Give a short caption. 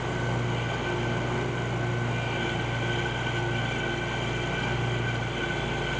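Scag Cheetah 52-inch zero-turn mower running steadily while mowing, heard close up from on the machine: an even engine drone with a low hum that swells and eases slightly.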